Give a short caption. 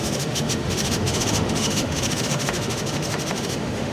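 A thin metal blade scraping between the tube ends of a truck radiator's header plate, clearing crusted grime.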